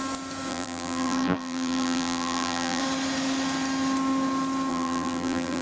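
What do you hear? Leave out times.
Steady machinery hum: a constant drone with several fixed tones over a hiss.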